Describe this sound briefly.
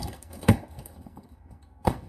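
A cardboard box being opened with a utility knife and handled: four sharp knocks and taps on the cardboard with faint scraping between them, over a low steady hum.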